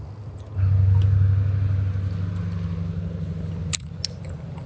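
Electric trolling motor starting about half a second in and running with a steady low hum that eases slightly after it starts. Two sharp clicks near the end.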